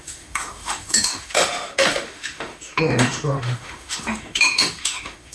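Metal spoons and chopsticks clinking and scraping against ceramic bowls and a metal tray while eating, a run of irregular sharp clinks.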